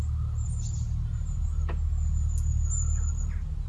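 Steady low rumble with faint high bird chirps over it, and two light clicks a little under a second apart about two seconds in.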